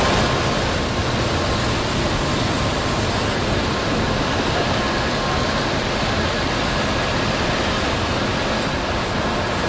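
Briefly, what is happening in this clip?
N700-series Shinkansen bullet train pulling in alongside a station platform: a steady rush of wheels and air as the cars pass.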